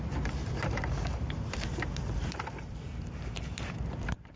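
Hands handling a bundle of car wiring and fitting small plastic wiring-harness connectors together: a scatter of light plastic clicks and wire rustle. A sharper click comes near the end, then the sound stops abruptly.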